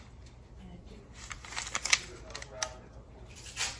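Paper receipt being handled and looked over, rustling softly with a few short crinkles, the sharpest about two seconds in. A faint voice mutters under it.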